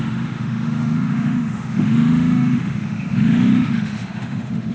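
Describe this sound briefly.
Two 1000 cc ATV engines, an Arctic Cat Thundercat and a Can-Am, running.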